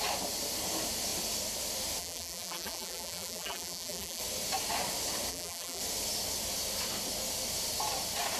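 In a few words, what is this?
steam locomotive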